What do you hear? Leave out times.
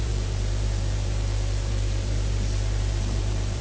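Steady electrical hum and hiss from a microphone sound system.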